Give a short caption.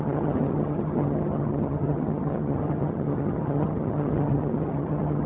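Car travelling on a city street.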